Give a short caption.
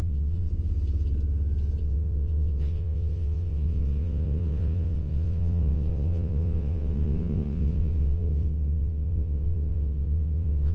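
Subaru STI's turbocharged flat-four, fitted with a turbo-back exhaust, rumbling deeply as heard from inside the cabin.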